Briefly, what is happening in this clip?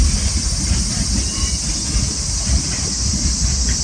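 Freight train rolling past.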